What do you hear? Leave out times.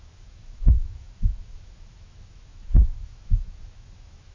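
A human heart heard through a stethoscope chestpiece on the chest.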